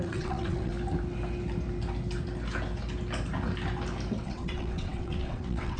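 American bully dog eating from a bowl: many small, irregular chewing and mouth clicks, with a faint steady hum underneath.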